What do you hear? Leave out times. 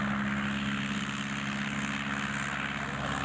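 Vintage biplane piston engines driving propellers as the planes taxi, take off and fly low past. The engine note shifts in pitch several times over a steady propeller drone.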